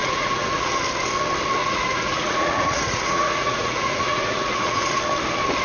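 Ride along a paved road: a steady thin whine, wavering slightly in pitch, over a quiet hiss of rolling and wind noise, with a couple of soft low bumps.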